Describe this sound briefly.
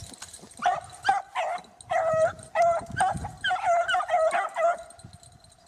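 Hunting beagles baying in a quick string of short, high yelping cries, the voice of hounds running a rabbit's track.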